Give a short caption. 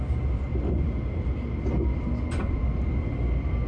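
JR West 273 series electric express train pulling away, a low running rumble with a motor whine that rises slowly in pitch as it gathers speed.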